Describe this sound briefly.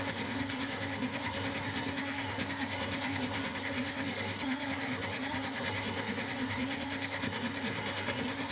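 Milling machine running steadily, a 60-degree dovetail cutter taking a cut along the ways of a cast-iron model lathe bed.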